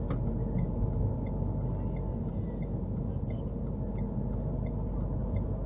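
Steady road and engine noise inside a moving car's cabin, with a faint, regular ticking a few times a second.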